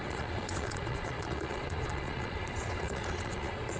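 Fingers handling and brushing the camera, giving a scatter of light clicks and scratches over a faint low hum.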